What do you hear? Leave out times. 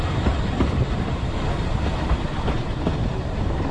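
Talyllyn Railway narrow-gauge train running along the track: a steady low rumble.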